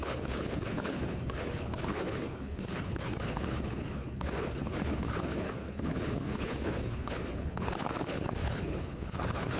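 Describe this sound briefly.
Professional fireworks display: a dense, unbroken barrage of aerial shell bursts and launches, bang after bang with no pause, loud throughout.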